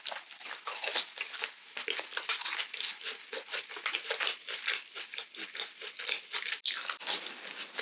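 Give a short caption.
Close-miked biting and chewing of a glazed Krispy Kreme doughnut: wet, sticky mouth sounds with many small crackles.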